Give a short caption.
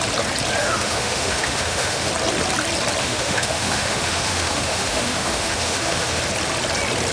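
Small rock waterfall spilling into a koi pond: a steady splashing trickle of falling water.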